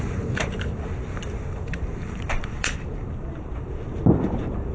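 A butane utility lighter clicks once, sharply, about three seconds in, and a single dull thump follows a little after four seconds. Both sound over a steady low outdoor rumble.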